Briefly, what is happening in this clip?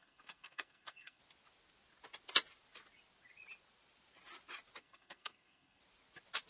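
Sparse light clicks and taps of a steel rule on an aluminium sheet and an alloy radiator core as a box is marked out and measured, with faint pencil scratching between the taps.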